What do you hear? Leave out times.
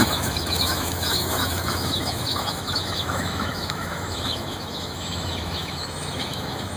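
Outdoor ambience.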